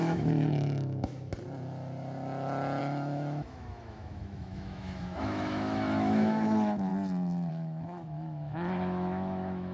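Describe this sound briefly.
Rally cars racing on a tarmac sprint stage, engines revved hard.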